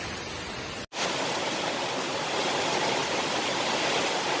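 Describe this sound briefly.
Heavy rain pouring down, a steady hiss of water.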